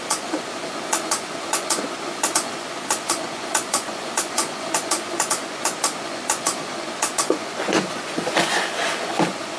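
Irregular sharp clicks, about two or three a second, as the knobs on an old hi-fi radio's front panel are turned and handled by hand, with two louder knocks near the end.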